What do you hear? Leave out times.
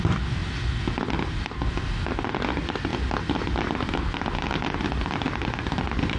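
Aerial fireworks display.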